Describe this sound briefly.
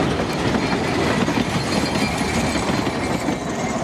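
Two-foot-gauge steam locomotive passing close and working hard, its exhaust beating fast and loud.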